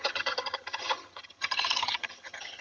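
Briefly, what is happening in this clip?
Scissors cutting through fabric.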